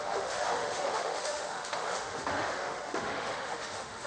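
Tenpin bowling alley din: balls rumbling down several lanes and pins clattering, with a string of sharp crashes and knocks throughout.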